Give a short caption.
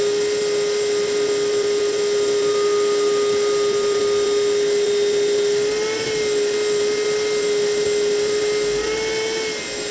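An electric power tool's motor running steadily with a high whine, its pitch lifting slightly and settling back several times as the load on it changes.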